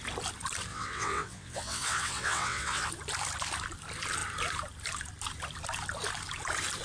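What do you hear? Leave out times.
Pool water splashing and trickling as arms scissor up and down just under the surface, in irregular small splashes.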